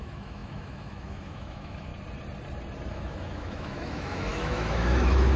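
A road vehicle passing, its engine and tyre noise swelling to a peak near the end over a steady low traffic rumble.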